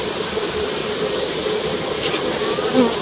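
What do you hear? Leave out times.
Honeybees buzzing steadily around an open hive, a faint even hum.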